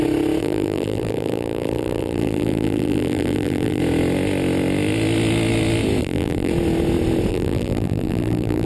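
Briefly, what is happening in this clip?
Dirt bike engine running under way, heard from a camera mounted on the bike.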